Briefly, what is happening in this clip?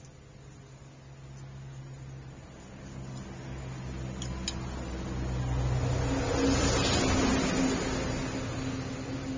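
A motor vehicle passing by.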